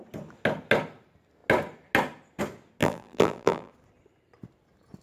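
Footsteps crunching on gravel close to the microphone: about nine sharp, loud steps at roughly two a second, stopping a little after halfway.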